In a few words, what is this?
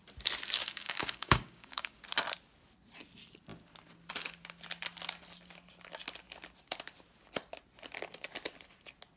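plastic packaging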